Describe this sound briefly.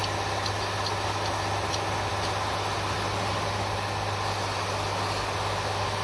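Diesel engine of a crawler-mounted railway track-laying machine running steadily, a constant low hum with no change in speed.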